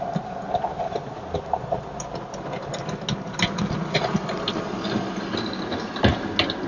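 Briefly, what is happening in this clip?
Model railway diesel locomotive running along the track: faint, irregular clicks and ticks of its wheels over rail joints and points.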